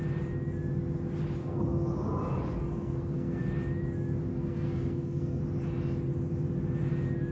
Wind generators are a green face of energy production in this area otherwise dominated by huge opencast brown coal mines and associated power stations. All are owned by the company RWE AG, one of the big five European energy companies. Each wind generator has different sound. Here the transformer close to the foot of the generator hums with the wind sounds.